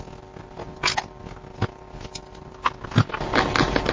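Small metal screws and a hex driver clicking and tapping against a carbon-fibre RC car chassis as screws are tried in a servo mount: a few isolated clicks, then a quicker run of clicks near the end.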